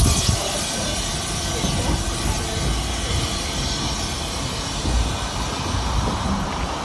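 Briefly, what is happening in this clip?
Small industrial steam tank locomotive and brake van pulling away slowly: steam hissing and wheels rumbling on the rails.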